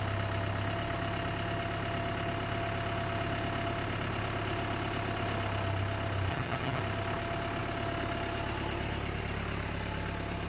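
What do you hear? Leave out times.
Branson compact tractor's diesel engine running steadily at idle.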